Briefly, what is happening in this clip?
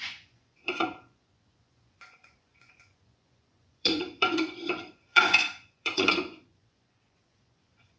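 Metal kitchen utensils and dishes clattering.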